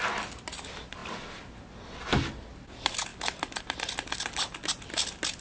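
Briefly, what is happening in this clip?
Plastic trigger spray bottle misting water onto a scar transfer in a quick series of sprays, wetting it to release it from its backing paper.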